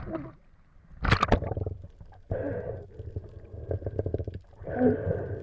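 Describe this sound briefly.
Sea water sloshing and splashing around a camera held at the surface.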